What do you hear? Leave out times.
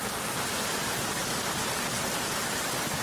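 Heavy rain pouring steadily onto a wooden deck and leafy trees.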